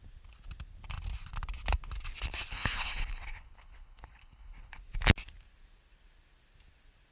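Scraping and rubbing handling noise on a handheld camera's microphone over a low rumble, with one sharp knock about five seconds in.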